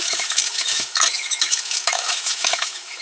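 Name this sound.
hand work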